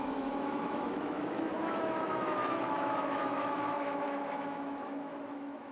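Lamborghini Gallardo Super Trofeo race cars' V10 engines running as the cars drive away, a steady engine note that fades over the last second or two.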